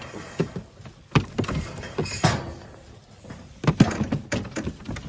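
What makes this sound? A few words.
sheep handling gates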